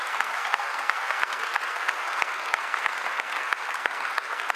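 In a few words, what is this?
applause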